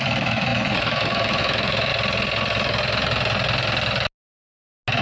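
Police jeep engine idling steadily, broken by a short dead silence about four seconds in.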